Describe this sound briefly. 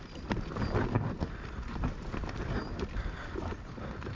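Mountain bike rolling down a dirt trail, its tyres running over the ground and the bike rattling, with frequent irregular knocks and clicks over bumps.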